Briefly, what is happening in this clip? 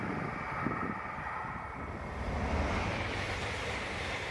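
High-speed electric passenger trains running past on a high-speed line, one pass after another.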